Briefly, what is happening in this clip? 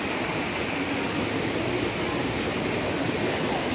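River water rushing over a rock shelf and small cascades: a loud, steady rush.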